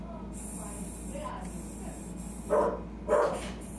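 A dog barking twice, two short barks about two-thirds of a second apart near the end.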